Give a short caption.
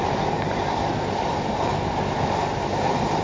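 Ultimate Pyro Strange ground firework burning with a steady rushing hiss as it pours out smoke, slowly fading as it burns down.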